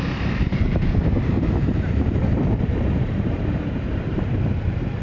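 Steady vehicle engine and road noise with wind buffeting the microphone, as heard riding along in a moving vehicle.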